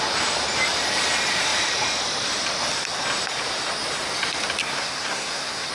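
A passing freight train fading into the distance: a steady hiss of rail noise that slowly dies away, with a few short sharp clicks from about halfway through.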